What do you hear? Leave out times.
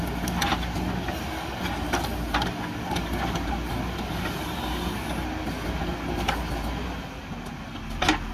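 JCB 3DX backhoe loader's diesel engine running steadily under load, with scattered sharp cracks and knocks as the backhoe bucket works through cut branches and roots.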